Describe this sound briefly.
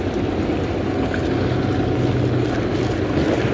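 A motorboat's engine running steadily out on the water, heard through wind on the microphone and small waves washing against rocks.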